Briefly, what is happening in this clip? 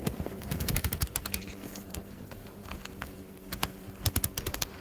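Dry quinoa plants pulled up by hand and struck to knock the soil from their roots.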